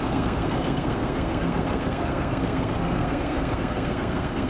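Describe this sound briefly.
Forklift engine running steadily at idle.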